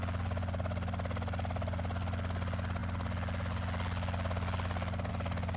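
Two-bladed light helicopter hovering a few feet above the ground: a steady, rapid rotor chop over a constant low engine hum.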